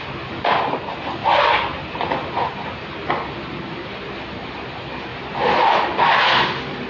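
A sponge rubbed over wallpaper in a series of short rubbing strokes, wiping and smoothing it onto the wall. Most of the strokes come in the second half, with a short sharp click about three seconds in.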